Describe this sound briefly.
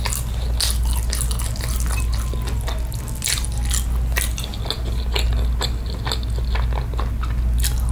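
Close-miked eating: chewing and crunching of rice mixed with snow-crab roe and seasoned laver, heard as many short, irregular crunches and clicks over a low steady hum.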